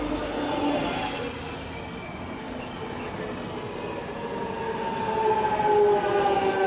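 Jubilee line 1996 Stock tube train running in beside the platform: rumbling wheels and a motor whine whose several tones slowly fall in pitch as the train slows.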